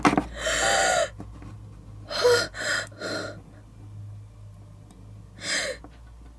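A person's frightened gasps and short breaths: a long gasp near the start, three quick breaths a couple of seconds in, and another near the end, over a low steady hum.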